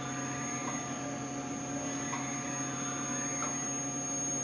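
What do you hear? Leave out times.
2007 Haas OM-2A CNC vertical mill running.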